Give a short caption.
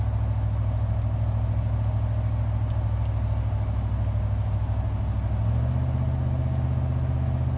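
Steady engine and road drone of a car being driven, heard from inside the car.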